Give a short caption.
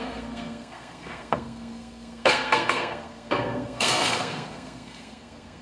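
Kitchen clatter: a series of knocks and clanks of utensils or baking trays.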